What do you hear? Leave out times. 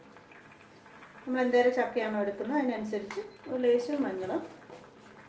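Tender jackfruit pieces simmering in water in a pot, a low steady bubbling.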